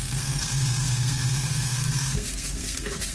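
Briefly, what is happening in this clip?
Rice logs frying in a little oil on a cast-iron griddle pan: a steady sizzle, with a few light knocks as wooden spatulas turn them against the pan.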